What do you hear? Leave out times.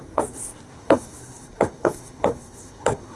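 Marker pen writing on a board.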